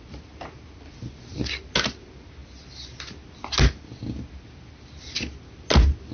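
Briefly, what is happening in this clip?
Pokémon trading cards being handled and slid one by one off a stack onto a playmat: irregular soft flicks and rustles with scattered sharper card snaps.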